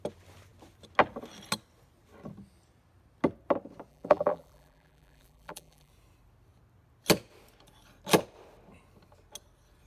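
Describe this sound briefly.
Sharp metallic clinks and knocks from a long-handled steel hand tool worked against a fir plank, about twenty at uneven intervals, each ringing briefly.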